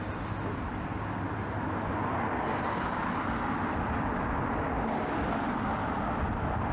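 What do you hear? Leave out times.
Road traffic.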